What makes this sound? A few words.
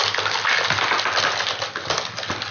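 plastic wrapper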